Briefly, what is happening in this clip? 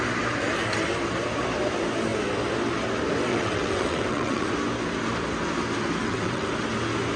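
Engines of several cars and motorcycles running together as they circle the wooden wall of a well-of-death pit, a continuous dense drone.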